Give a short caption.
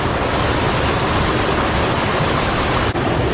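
Mountain stream cascading over boulders: a steady rush of white water, close by.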